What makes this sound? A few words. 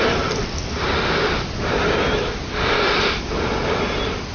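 breathing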